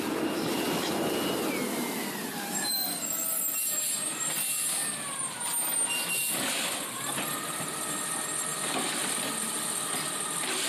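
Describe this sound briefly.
Natural-gas side-loader garbage truck.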